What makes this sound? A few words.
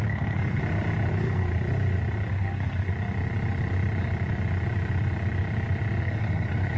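motorcycle engine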